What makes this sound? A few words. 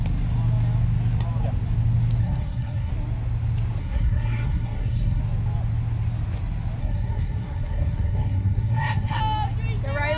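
cheering voices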